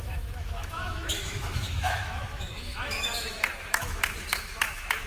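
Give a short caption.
Basketball game on an indoor hardwood court: the ball bouncing repeatedly, with players' voices in the echoing gym.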